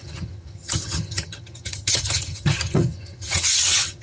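Handling noises while dollhouse wall pieces are taped together: a few scattered light knocks and taps, then about three and a half seconds in a short rasp of tape being pulled off its roll.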